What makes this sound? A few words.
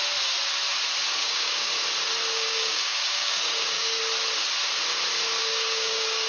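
belt sander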